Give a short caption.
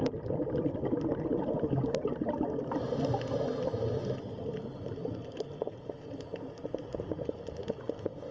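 Muffled underwater noise from a dive camera, with irregular bubbling and gurgling swells.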